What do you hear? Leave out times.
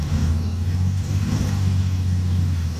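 A Scania N94UB bus's five-cylinder diesel engine pulling hard after an automatic-gearbox kickdown, heard from inside the passenger saloon. It is a loud, low drone that rises in pitch and strength.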